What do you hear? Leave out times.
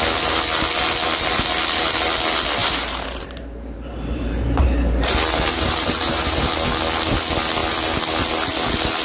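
A cordless power tool with a socket spins out the bolts of an e-scooter hub motor's side cover.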